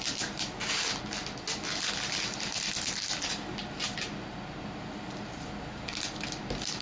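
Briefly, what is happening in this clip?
Irregular crinkling, crackling and clicking of handling noise as beaded jewellery and its plastic packaging are moved about.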